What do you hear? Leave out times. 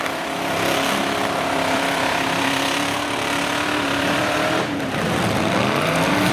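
Demolition derby pickup truck engines running hard and revving, their pitch rising and falling as the trucks push and ram.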